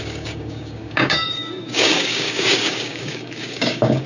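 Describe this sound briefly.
A chef's knife handling chopped almonds on a wooden cutting board.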